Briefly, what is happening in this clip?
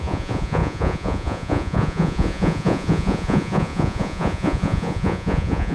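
Steam locomotive working on the line.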